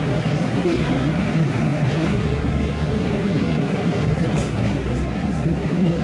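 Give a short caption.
Regional diesel multiple unit running along the line, heard from inside the carriage: a steady rumble and hum of engine and wheels on rails.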